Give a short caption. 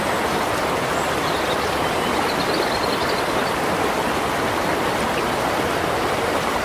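Swollen River Mersey in flood: a steady rush of fast-flowing water, with a few faint high chirps of small birds scattered through it.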